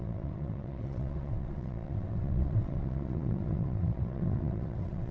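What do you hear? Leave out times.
Maruti Suzuki Baleno driving, heard from inside the cabin: a steady engine hum and road rumble, the engine note drifting slowly up and down in pitch.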